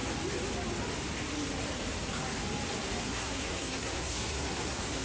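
Steady rushing of running water, like a water feature, with faint voices in the background.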